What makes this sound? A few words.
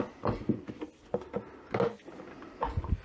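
water filter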